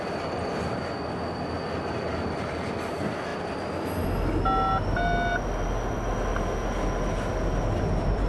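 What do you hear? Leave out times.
Freight train cars rolling past.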